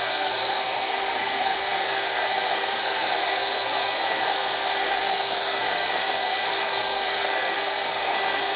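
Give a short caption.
Handheld hot air gun (heat gun) running steadily, drying wet watercolor paint: an even rush of blown air with a constant whine.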